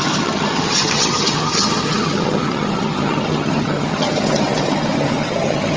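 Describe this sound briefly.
Handfuls of small live fish and paddy debris being tipped from a steel bowl onto a mosquito net.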